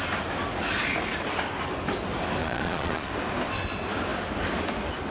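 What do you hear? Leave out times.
Freight train of centerbeam flatcars rolling steadily past, with wheels rumbling and clattering over the rail joints.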